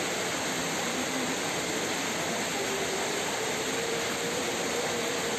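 Heavy rain pouring down, a loud, even hiss. About halfway through a faint, steady hum from the approaching train joins it and holds.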